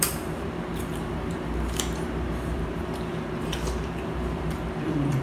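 Table sounds of a seafood meal eaten by hand: a few sharp clicks of shells and dishes, spaced a second or two apart, over the steady hum of a running fan and air conditioner.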